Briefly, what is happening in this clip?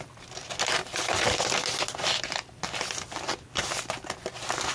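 Paper pages of a handmade junk journal, made from an old book, being turned and handled: stiff paper rustling and crinkling in several irregular bursts.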